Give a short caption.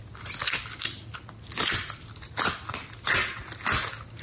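Glossy slime mixed with clay being squeezed and kneaded by hand, its trapped air cracking and popping.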